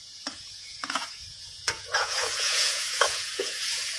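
A steel ladle scrapes fried taro root pieces into a pot of hot masala and stirs them, clinking sharply against the metal several times. From about two seconds in, the masala sizzles with a steady hiss as the taro goes in and is stirred.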